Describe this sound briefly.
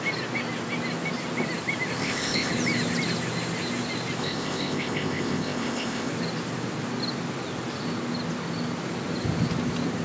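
Open-field countryside ambience: a steady low hum under a regular series of short high chirps.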